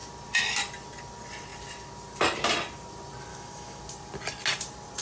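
Metal cutlery clinking against ceramic plates and bowls as a dish is handled: a couple of light clinks about half a second in, a louder clatter with a second knock about two and a half seconds in, and a few small taps near the end.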